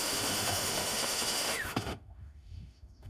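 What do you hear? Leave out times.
Heavy electric core drill with a large core bit boring into a thick stone wall.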